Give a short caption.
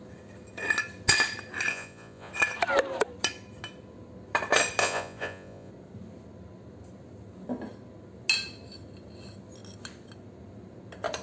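Scrap electric motor stators being set down and stacked on a metal platform scale: sharp metal clanks and clinks at irregular intervals, some ringing briefly.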